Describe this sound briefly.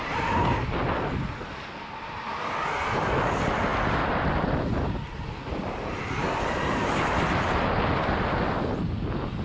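KTM Freeride electric dirt bike being ridden hard around a dirt track.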